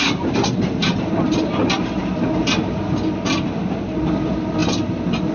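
Diesel multiple unit train running along the track, heard on board: a steady low engine drone and rumble with irregular sharp clicks and knocks from the wheels and car body.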